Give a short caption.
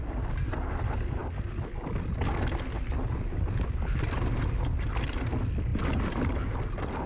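Wind buffeting a GoPro microphone at riding speed over the rattle and rumble of a mountain bike descending a bumpy, dusty dirt trail.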